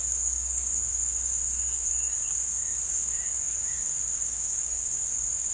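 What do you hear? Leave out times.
A steady, high-pitched chorus of forest insects buzzing without a break, with a low rumble beneath it and a few short faint chirps.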